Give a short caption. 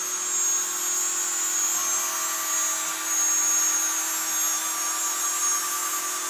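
Small CNC router spindle running with a steady high whine as its 2 mm three-flute cutter mills letters into wood.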